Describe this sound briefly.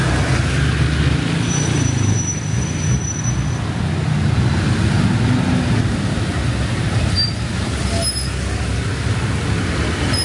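Heavy rain and city traffic noise, steady and loud.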